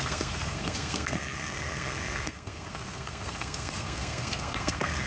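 Steady low outdoor background with a few scattered sharp clicks, the sharpest about two seconds in.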